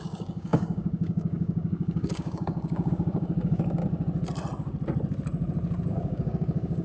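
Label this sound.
boat engine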